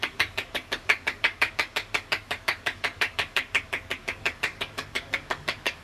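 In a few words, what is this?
massage slaps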